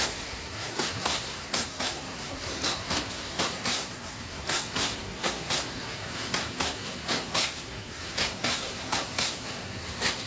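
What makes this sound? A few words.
train wheels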